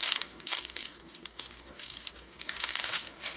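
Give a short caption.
Hockey card pack wrapper being torn open and crumpled by hand.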